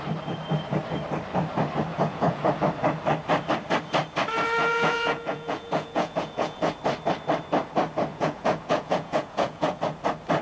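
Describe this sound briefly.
Queensland Rail C17 class steam locomotive No. 974 working toward and past, its exhaust beating in a rapid, even chuff that grows louder as it nears.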